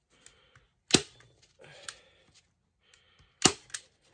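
Manual staple gun driving staples through a beaver pelt into a plywood stretching board: two sharp snaps about two and a half seconds apart, with fainter clicks and rustling of the hide between.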